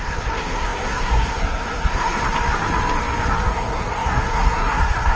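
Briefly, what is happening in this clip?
Electric mountain bike climbing a dirt trail: the motor's steady whine over low rumble from wind on the microphone and tyres on the ground.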